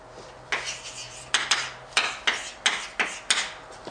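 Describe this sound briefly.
Chalk writing on a blackboard.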